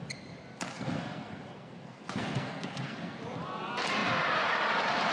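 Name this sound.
badminton shuttlecock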